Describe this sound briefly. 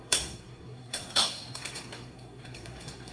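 Dishes and utensils clinking and clattering as they are handled on a kitchen counter.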